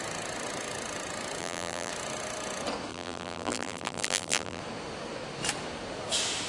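Yamato VC2790G cylinder-bed interlock sewing machine running at high speed with a steady, fast whir, stopping abruptly about two and a half seconds in. Several sharp mechanical clicks and a brief air hiss follow.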